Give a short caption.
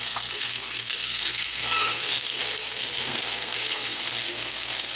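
Strips of bacon frying in a small nonstick skillet on an electric coil burner: a steady crackling hiss of sizzling fat.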